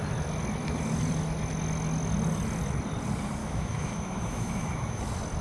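Steady low rumble of wind buffeting the microphone, with a faint constant high-pitched whine.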